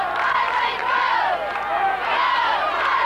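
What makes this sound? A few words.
crowd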